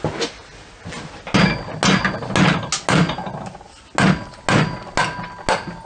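Bench vise being worked tight on a bicycle crank's cotter pin and a socket to press the pin out. Sharp metal knocks with a short ring, about two a second, start about one and a half seconds in, pause briefly around the middle, then carry on.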